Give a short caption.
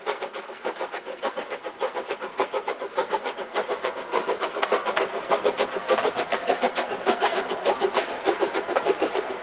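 Steam saddle-tank locomotive hauling a train of coal wagons past.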